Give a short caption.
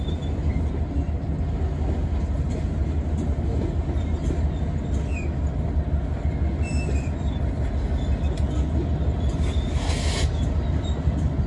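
Slow-moving freight train of coil cars rolling through a yard, with a low diesel locomotive rumble that grows louder as the locomotives draw near.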